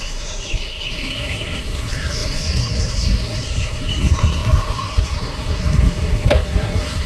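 Birds chirping over a steady low rumble, with one sharp knock about six seconds in.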